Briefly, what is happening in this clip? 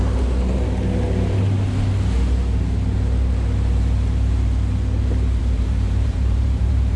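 Sea Ray 330 Sundancer under way at cruise: the steady drone of its MerCruiser 7.4-litre (454) V8 inboard power, with water rushing along the hull and wind on the microphone.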